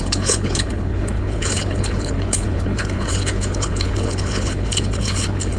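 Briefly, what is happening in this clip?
Close-up eating sounds: chopsticks clicking on a plate and picking at braised crucian carp, with wet mouth sounds of chewing, in many short sharp clicks throughout. A steady low hum runs underneath.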